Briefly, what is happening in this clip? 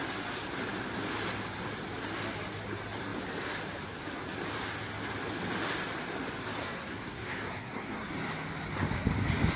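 Liberty ship's propeller turning slowly with its blades breaking the surface, churning and splashing the water at the stern.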